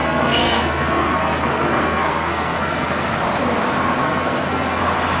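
Steady outdoor background rumble with a constant low hum, like distant traffic. A faint, short high chirp repeats about every second and a half, with a brief higher call just after the start.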